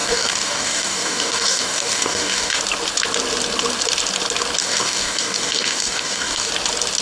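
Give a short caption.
Underwater ambience picked up by a submerged camera over a seagrass bed: a dense, steady crackle of fine clicks and ticks, with a few sharper clicks standing out.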